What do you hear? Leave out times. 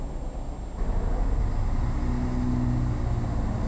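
Diesel multiple units at a platform.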